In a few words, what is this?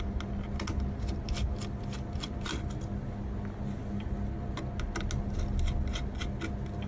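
keyboard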